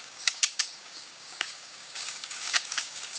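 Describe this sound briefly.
Rustling and crackling of leaves and food being handled by hand, with many sharp crackles and clicks at irregular intervals.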